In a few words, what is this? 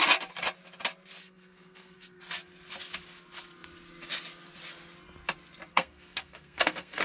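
stovepipe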